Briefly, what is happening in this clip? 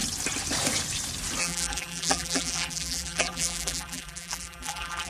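Hands kneading and squishing raw duck meat with sliced onions, spices and oil in a steel bowl: a steady wet squelching with a few light clicks.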